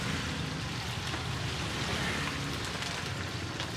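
Food deep-frying in hot oil: a dense, steady sizzle with many small crackles, over a low steady rumble.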